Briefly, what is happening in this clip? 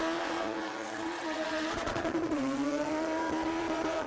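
Car engine revved hard and held high while the car spins doughnuts, its pitch dipping and climbing again several times, with the hiss and squeal of wheelspinning tyres.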